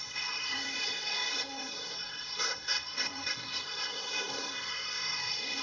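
Several school bus horns honking at once, overlapping steady blasts on different notes, with a run of short toots a little before the middle.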